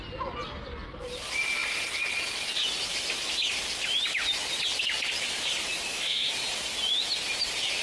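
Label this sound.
birds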